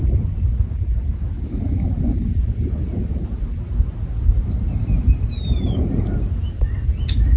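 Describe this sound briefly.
Small songbirds chirping.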